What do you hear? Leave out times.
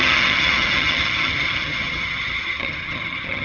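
Motocross dirt bike engine heard from on board, revving hard and backing off again and again, its pitch repeatedly climbing and dropping as the rider accelerates, shifts and slows around the track.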